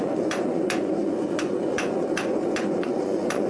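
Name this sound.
hammer and anvil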